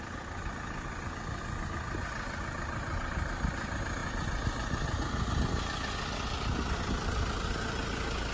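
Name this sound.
vehicle engine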